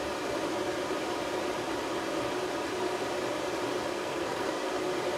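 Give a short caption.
Hair dryer blowing steadily while drying a dog's damp fur: a constant rush of air over an even motor hum.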